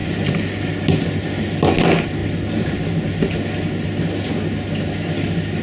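A few sharp clicks and taps from small tools and a plastic model locomotive chassis being handled on a workbench, the loudest a quick double click about one and a half seconds in, over a low steady hiss.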